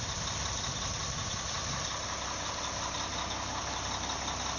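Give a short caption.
Fire pumper truck's engine running steadily.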